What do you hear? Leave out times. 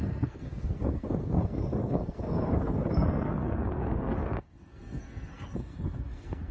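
Wind buffeting the microphone of a moving electric bike, mixed with street traffic noise.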